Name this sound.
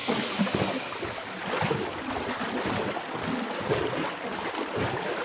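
water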